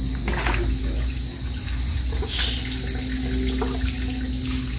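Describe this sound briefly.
Cooked chard and its water tipped from a plate into a plastic colander over a concrete sink, draining it.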